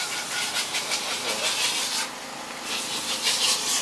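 Fast rasping, scraping strokes in bursts of a second or two, with short pauses between them.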